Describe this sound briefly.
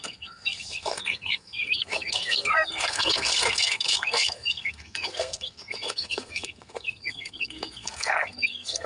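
A flock of young grey francolin (teetar partridge) chicks chirping and peeping nonstop in high, short calls, with bursts of rustling and scratching as they forage in dry soil.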